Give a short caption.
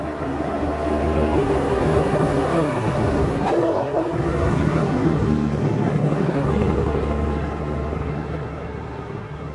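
A DR class 172 (DB 772) 'Ferkeltaxi' diesel railbus approaches and passes.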